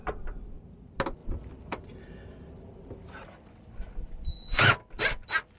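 Scattered clicks and knocks from batteries and cables being handled and connected inside a metal storage compartment, with a louder clatter about four and a half seconds in.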